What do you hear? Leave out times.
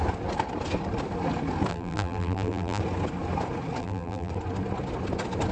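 Alpine coaster sled running down its steel tube rail track.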